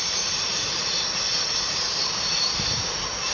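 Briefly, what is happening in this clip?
CSX double-stack intermodal train passing close by: steel wheels rolling and clattering over the rail, with high-pitched wheel squeal on the curve.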